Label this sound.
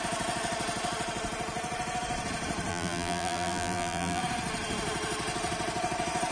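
walking tractor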